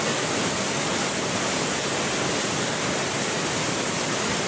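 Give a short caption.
Steady rush of a waterfall, a dense even noise of falling water.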